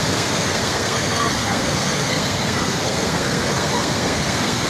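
Floodwater rushing over a submerged river crossing, a steady, even noise of flowing water, with faint voices in the background.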